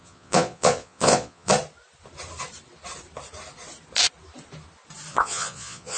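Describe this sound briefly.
Small objects handled and set down on a wooden workbench and MDF board: scattered light knocks and clicks.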